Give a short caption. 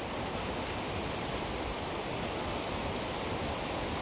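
Loud, steady rushing of river water.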